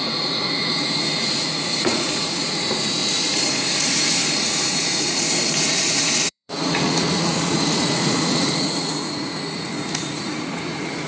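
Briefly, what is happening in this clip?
Mushrooms and bok choy stems sizzling in a frying pan as they are stir-fried with a wooden spatula, over a steady hiss and a low hum.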